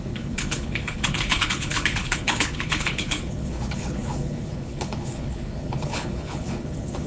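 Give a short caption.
Typing on a computer keyboard.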